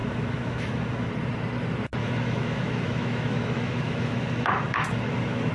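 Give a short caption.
A steady low hum.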